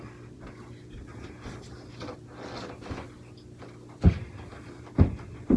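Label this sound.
basketball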